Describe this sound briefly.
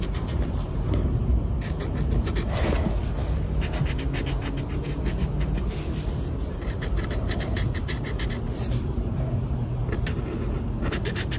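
Yellow crayon scribbling on a colouring-book page.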